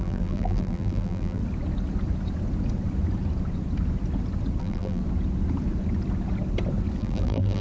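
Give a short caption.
Minn Kota 55 lb-thrust trolling motor, fitted with a three-blade prop, running steadily and pushing a kayak through the water with a low, even hum.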